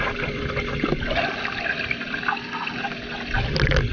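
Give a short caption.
Water splashing and lapping in a swimming pool as people swim, with scattered small splashes and a couple of sharp knocks.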